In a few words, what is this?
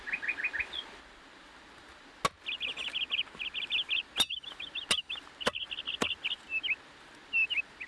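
cleaver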